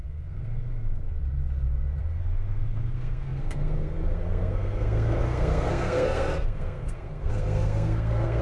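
1953 Ford F-100's engine accelerating away from a stop, heard from inside the cab, its pitch rising for several seconds. About six and a half seconds in it drops briefly for a gear change on the five-speed Tremec manual, then rises again.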